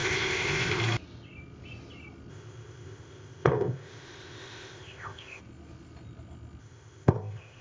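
A power tool cutting through a steel bearing ring runs loudly and cuts off abruptly about half a second in. Then the split steel bearing ring knocks twice on a wooden table, two sharp knocks about three and a half seconds apart, with faint bird chirps behind.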